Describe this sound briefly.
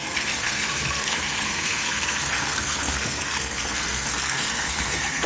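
Water running steadily from a tap into a bathtub, a loud even rush.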